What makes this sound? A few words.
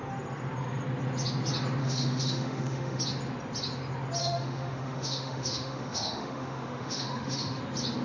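sparrow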